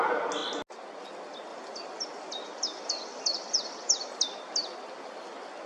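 Common chiffchaff singing: a run of about ten short, sharply falling high notes at roughly three a second, beginning about two seconds in.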